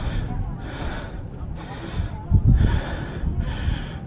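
Hard, rhythmic breathing close to the microphone, about one breath every 0.7 s, from someone walking a trail. Wind rumbles low on the microphone, with one louder low buffet about two and a half seconds in.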